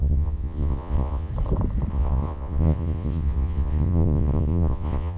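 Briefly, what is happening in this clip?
Wind buffeting a GoPro mounted on a moving bicycle's handlebars: a heavy, steady low rumble, broken by frequent short knocks and rattles as the bike rides over the road.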